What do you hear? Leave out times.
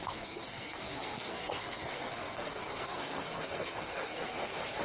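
A steady chorus of insects chirring in rapid pulses, high in pitch, with a few faint footsteps on a stony forest path.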